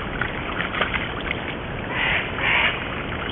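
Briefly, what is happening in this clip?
Sambar stag heaving itself up out of a muddy wallow, with wet splashing and sucking of mud and water.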